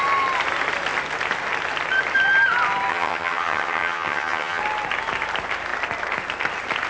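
Studio audience applauding after a live rock performance, with a few cheers over the clapping in the first half.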